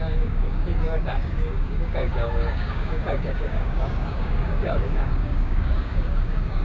旗津區振興里, Kaoshiung City - Seaside Park
In the shade under a tree, Traffic Sound, Hot weather, Tourist
Kaohsiung City, Taiwan, 14 May 2014